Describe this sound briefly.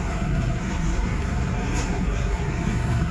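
Inside an MTR M-Train electric train running along the station platform: steady rumble of motors and wheels.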